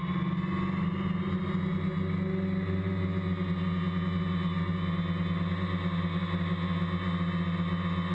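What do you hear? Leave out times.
Quadcopter's electric motors and propellers in flight, a loud, steady multi-tone whine as picked up by the GoPro mounted on the craft itself.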